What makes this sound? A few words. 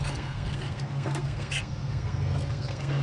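RC crawler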